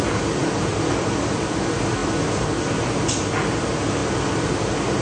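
A loud, steady machine-like rumble and hum, with two faint short falling chirps about halfway through.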